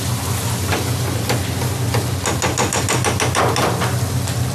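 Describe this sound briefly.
A metal spoon stirring and scraping chicken pieces in a thick, sizzling curry sauce in a metal frying pan on a gas burner.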